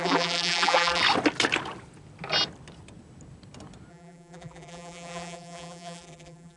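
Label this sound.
splashing water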